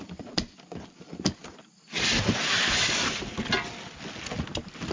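Unboxing: a few sharp clicks as plastic packing straps are snipped, then a loud scraping rustle of a cardboard box being pulled open about two seconds in. Packaging is handled after that, with foam inserts and a plastic bag rustling and knocking.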